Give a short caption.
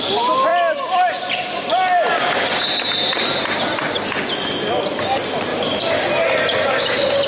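Basketball game in an echoing gym: a basketball bouncing on the hardwood court, sneakers squeaking in short chirps several times, and a steady background of players and spectators talking and calling out.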